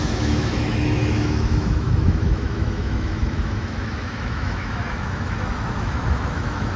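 Road traffic noise: a car going by on the street, swelling to its loudest one to two seconds in and then easing back to a steady low rumble.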